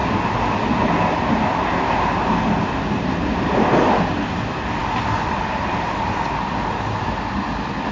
Nantes-Lyon by train
Minidisc recording from 2000, january 1st.
Thouaré-sur-Loire, France, 1 January 2000, 11:23